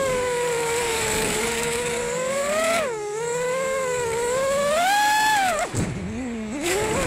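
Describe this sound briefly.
FPV racing quadcopter's brushless motors whining, the pitch rising and falling with the throttle.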